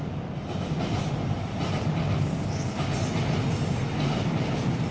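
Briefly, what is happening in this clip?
Seoul Subway Line 7 electric train approaching across the Cheongdam Bridge, its rumble on the track growing steadily louder.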